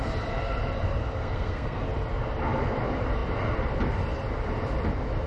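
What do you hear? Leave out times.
Running noise of a JR East Tokaido Line commuter train, heard inside the passenger car: a steady rumble of wheels on the rails as the train travels along the line.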